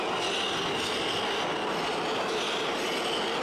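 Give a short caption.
Subway trains in an underground station: a continuous loud rumble with wheel and rail noise.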